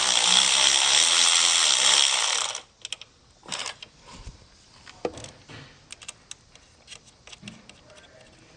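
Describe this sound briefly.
Milwaukee cordless ratchet spinning a socket on a car battery terminal nut.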